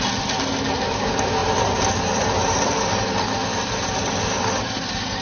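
Vertical band saw cutting through 1.5-inch aluminum angle, a steady running and cutting noise that eases off near the end.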